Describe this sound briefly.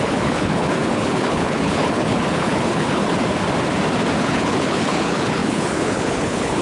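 Several converging waterfall cascades spilling over rock, a steady, loud rush of falling water.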